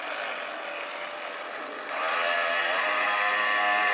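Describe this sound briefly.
Small motor of a radio-controlled model boat whining as the boat runs on the water.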